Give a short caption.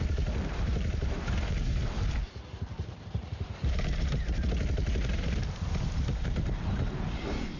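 Downhill mountain bike clattering down steep stairs and rough street at speed: tyres striking the steps and the chain and frame rattling in a dense run of knocks.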